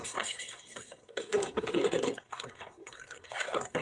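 Water splashing and sloshing in a plastic basin as a hand moves through it, in short irregular splashes.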